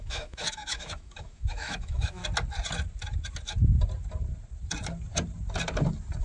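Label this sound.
wooden door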